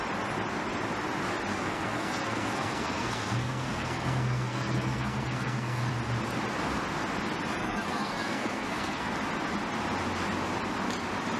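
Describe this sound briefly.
Steady street traffic noise from passing road vehicles.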